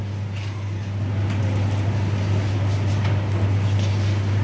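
A steady low electrical-type hum, with a few faint light scrapes and taps as a spatula spreads potato filling onto a dosa in a non-stick pan.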